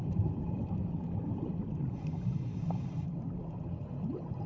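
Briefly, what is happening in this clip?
Scuba diver breathing through a regulator, heard underwater.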